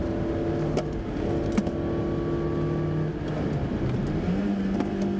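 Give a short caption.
Volkswagen Golf III 16V's four-cylinder engine heard from inside the car on a competition run.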